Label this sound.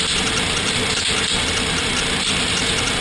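paper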